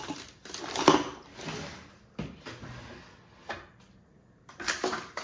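Rummaging through a box of stored bike parts: irregular knocks and clatter of small hard objects, with a few louder knocks spread through.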